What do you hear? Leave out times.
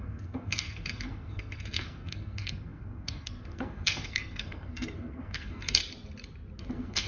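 A hand cutting tool snipping and crunching through the jacket and braided shield of a QED audio signal cable, in irregular clusters of sharp clicks with short pauses.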